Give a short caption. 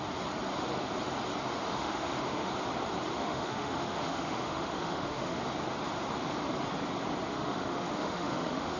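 Surf breaking at a harbour mouth.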